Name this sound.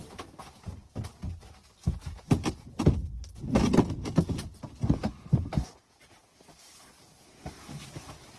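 gear handling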